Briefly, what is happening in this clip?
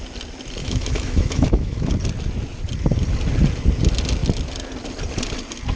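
Mountain bike riding fast down a dry dirt trail: tyres rumbling over loose dirt, the bike rattling over bumps, and wind rushing on the microphone. A sharp knock comes late on, as from a hard bump.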